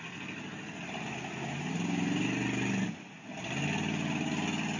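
Lifted GMC short school bus's engine revving under load as it pushes through deep mud and water; the revs drop briefly about three seconds in, then climb again.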